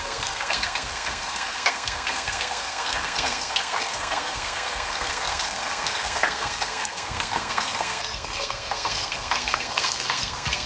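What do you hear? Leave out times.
Chicken pieces deep-frying in hot oil in a pot: a steady, dense crackling sizzle.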